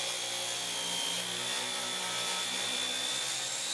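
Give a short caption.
Corded circular saw with a 40-tooth blade cutting a partial-depth kerf along a wooden deck board, running with a loud, steady whine.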